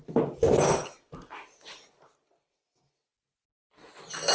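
Wooden workpiece knocking against the workbench as it is turned over and set down, a few knocks in the first second. Near the end comes a short clatter with a metallic ring, as steel tools on the bench clink together when one is picked up.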